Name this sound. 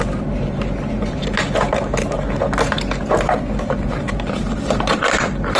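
drill bits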